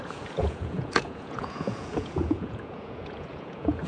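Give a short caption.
Small waves lapping against the hull of a drifting jet ski, engine off.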